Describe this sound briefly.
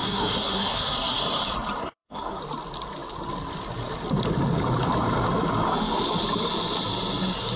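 Scuba diver breathing through a regulator underwater.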